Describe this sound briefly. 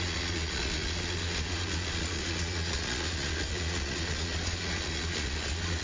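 Loaded covered hopper cars of a freight grain train rolling by: steel wheels on rail make a steady, loud, low rumble.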